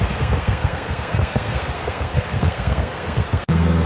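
Wind buffeting the microphone over the road noise of a moving car. Near the end the sound breaks off suddenly and gives way to the steady low engine hum inside a moving bus.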